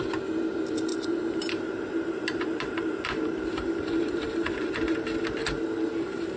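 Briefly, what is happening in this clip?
Small irregular clicks and taps of hand tools working on a circuit board while a component is desoldered, over a steady hum.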